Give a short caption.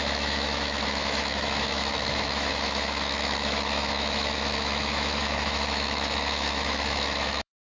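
Massey Ferguson 1200 tractor's six-cylinder diesel engine running steadily under load as it pulls a four-furrow plough through the soil.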